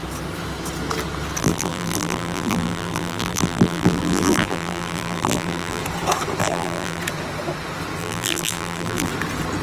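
Hard plastic parts of a 3D-printed Dragon capsule model clicking and knocking as they are handled and fitted: a scattering of sharp clicks, the loudest about four and a half seconds in, with a few more near the end.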